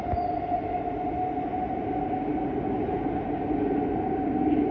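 Kawasaki Heavy Industries C151 metro train running away into the tunnel after departing: a steady rumble with a constant hum.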